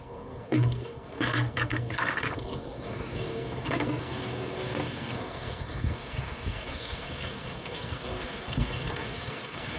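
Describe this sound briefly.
Lumps of fire-opal-bearing rock poured out of a bucket onto a wire-mesh screen.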